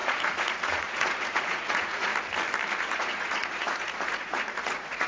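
Audience applauding: a dense, steady run of hand claps that starts to die down near the end.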